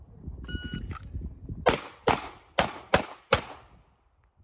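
A shot timer's start beep, then five pistol shots in quick succession, about two to three a second.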